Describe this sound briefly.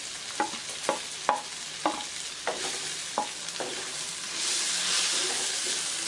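Carrot strips and bell pepper sizzling in oil in a nonstick wok, stirred with a wooden spatula that knocks and scrapes against the pan in frequent short clicks. The frying hiss swells and fades several times as the vegetables are turned.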